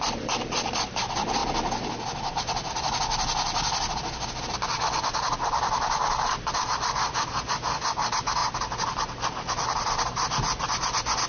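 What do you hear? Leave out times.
Soft 9B graphite pencil scratching and rubbing on sketchbook paper in short shading strokes.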